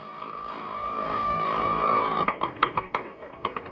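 Auto-rickshaw engine running as it drives up, growing louder, then cutting out about two and a half seconds in. A run of irregular clicks and rattles follows.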